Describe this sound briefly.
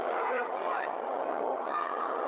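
Indistinct voices over a steady background din, with many short rising-and-falling voice contours and no clear words.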